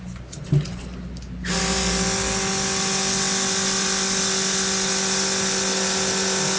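Cordless airbrush starting about one and a half seconds in and running steadily: the hum of its small built-in compressor motor with a hiss of air as it sprays a layer of UV gel polish onto the tip of a nail.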